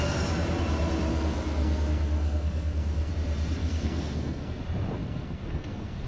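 A DSB ME-class diesel-electric locomotive passes at close range, hauling double-deck passenger coaches. Its diesel engine gives a loud, deep drone over the rolling noise of the wheels, and the drone drops off about four and a half seconds in as the coaches run past.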